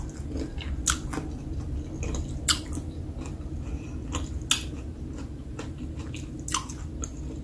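A person chewing a bite of pickle close to the microphone: faint, irregular wet crunches and mouth clicks, a few of them louder, over a low steady hum.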